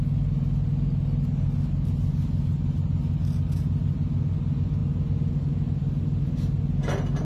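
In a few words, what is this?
truck engine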